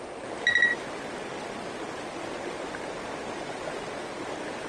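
Mountain river rushing steadily over a rocky, boulder-strewn bed. Just under a second in, a quick run of four or five high pips sounds briefly over it.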